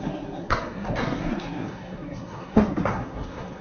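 Candlepin bowling: a small hand-held ball thrown down a wooden lane, with a few sharp knocks of ball and wooden pins, the loudest near the end as the ball reaches the pins. A crowd talks in the background.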